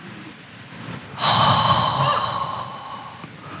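A woman's long, breathy sigh, starting suddenly about one and a half seconds in and fading away over about two seconds.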